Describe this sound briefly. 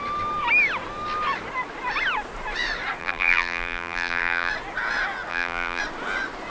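A flock of birds calling over each other: many short cries that rise and fall in pitch, with a few longer drawn-out calls.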